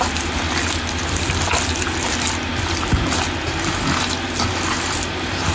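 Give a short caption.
Minced pork mixed with raw egg and cornstarch being kneaded by a gloved hand in a stainless steel bowl: quiet, wet squishing with a few faint clicks.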